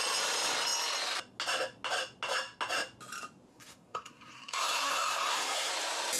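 Corded reciprocating saw cutting an aluminum intercooler pipe bend, a rasping metal cut heard in several stretches. It comes in short separate bursts in the middle, and the loudest, steadiest stretch of cutting, with the saw's whine in it, is near the end.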